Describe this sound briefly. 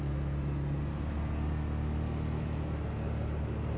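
Can-Am Maverick X3 Turbo RR side-by-side's turbocharged three-cylinder engine running under way.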